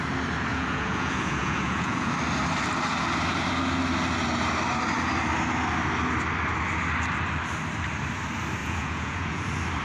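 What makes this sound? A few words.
ambient noise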